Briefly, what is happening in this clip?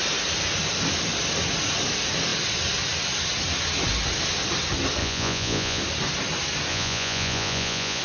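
Water jet spraying onto a car as it is washed: a steady loud hiss, with a low hum underneath.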